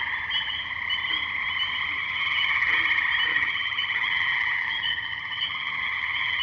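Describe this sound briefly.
Dense chorus of many tree frogs calling at once, their overlapping trills merging into a continuous pulsing sound at several pitches.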